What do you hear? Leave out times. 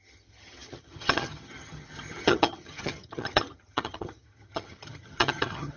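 Irregular metallic clinks, knocks and clatter of tools and metal car parts being handled, with short pauses between bursts.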